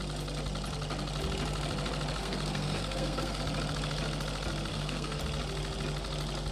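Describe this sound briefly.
Domestic sewing machine running at a steady speed.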